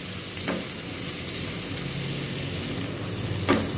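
Chopped garlic, ginger and cumin seeds with turmeric sizzling in hot oil in a kadhai while a spatula stirs them, the spatula knocking against the pan twice, about a second in and near the end.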